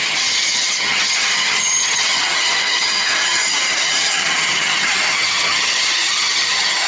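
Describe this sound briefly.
Freight train rolling past: flatcars loaded with steel pipe and covered hoppers, their steel wheels squealing against the rails in thin, high, wavering tones.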